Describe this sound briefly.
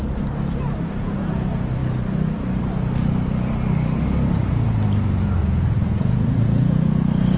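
Busy city street traffic.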